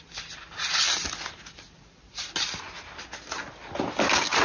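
Soft rustling and light tapping of small paper cards and packaging being handled, becoming busier near the end.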